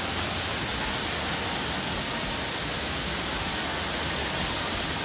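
Steady rush of churning whitewater and water cascading down the channel walls of a river rapids ride.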